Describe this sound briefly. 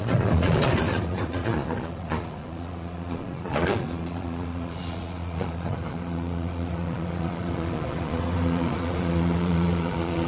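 Kobelco SK350-8 crawler excavator running, its diesel engine and hydraulics under changing load as the boom, arm and bucket are worked.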